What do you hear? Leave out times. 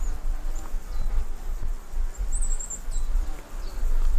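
Woodland ambience.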